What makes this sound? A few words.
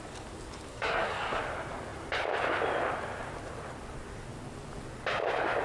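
gunshot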